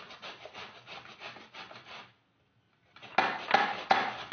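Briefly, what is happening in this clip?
A carrot being grated by hand on a handheld grater.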